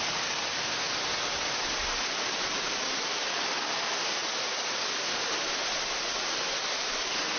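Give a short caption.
Pressure washer wand spraying a steady high-pressure jet of water onto exposed-aggregate concrete, a constant hiss, rinsing off an acid rust remover.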